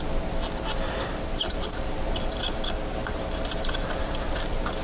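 Cotton swab scrubbing flux residue off freshly soldered joints on a circuit board: faint, irregular scratchy ticks and rubbing, over a faint steady hum.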